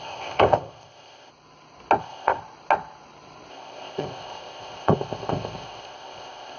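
Hammer blows on 2x6 lumber, driving tag staples flush into the board ends. There is a single sharp blow about half a second in and three quick blows around two to two and a half seconds in, then a few softer knocks.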